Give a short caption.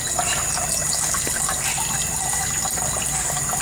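Water running and trickling steadily, with many small splashes and drips, and a steady high-pitched whine over it.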